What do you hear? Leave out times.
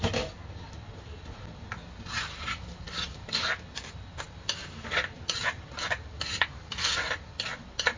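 Silicone spatula scraping ground spice paste out of a stone mortar (cobek) into a pot, a long run of short, uneven scraping strokes.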